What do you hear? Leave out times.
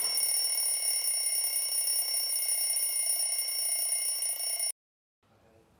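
Mechanical twin-bell alarm clock ringing, its hammer rattling rapidly against the bells in one steady high ring.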